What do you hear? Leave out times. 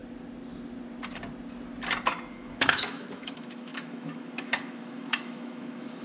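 Hand ratchet wrench clicking in short runs as bolts are worked on a tractor engine, over a steady low hum.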